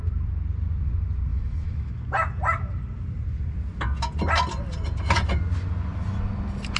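A dog barks twice in quick succession, then metal clinks as the rusty brake caliper bracket is handled and fitted against the new rear brake rotor, over a steady low hum.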